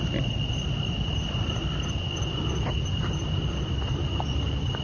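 Crickets trilling steadily on one high note, over a low rumble with a few faint clicks.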